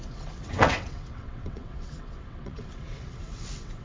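A single short knock about half a second in, like an object set down or handled on a table, over a faint low hum.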